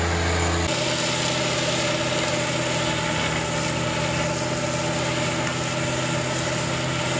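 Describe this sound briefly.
John Deere 1025R compact tractor's three-cylinder diesel running steadily under load, driving an offset flail mower through tall grass.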